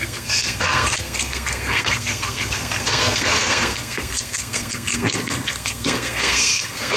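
Guinea pig eating hay close up: faint quick crunching clicks of chewing, with brief rustles of the dry hay.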